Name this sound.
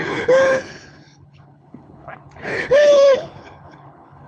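gasping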